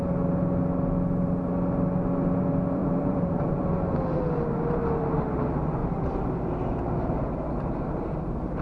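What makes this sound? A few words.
car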